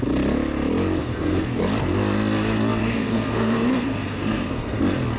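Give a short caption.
Beta 430RR dirt bike's single-cylinder four-stroke engine being ridden on a dirt trail, its pitch repeatedly rising and falling as the throttle is opened and closed through the gears. Light clattering from the bike runs underneath.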